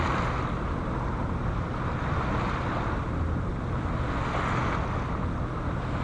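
A sailboat's engine running steadily while under way, with wind rumbling on the microphone and water swishing along the hull; the hiss swells and fades a few times.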